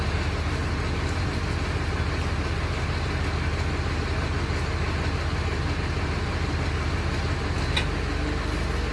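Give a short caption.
John Deere wheel loader's diesel engine running and revving up under load several times.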